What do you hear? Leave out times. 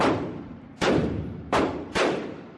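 Semi-automatic gunfire in an indoor range, each shot echoing.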